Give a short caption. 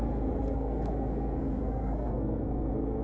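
A boat's engine running steadily at one constant speed: a deep, even hum whose pitch does not change.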